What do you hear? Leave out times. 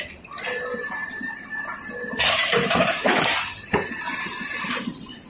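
Scattered knocks and clicks around a toilet-tissue rewinding machine, with no steady running noise for most of the stretch.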